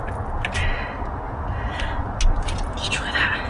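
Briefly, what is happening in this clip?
Rubber spark plug boot being pushed down onto a plug on an engine: faint handling and rubbing.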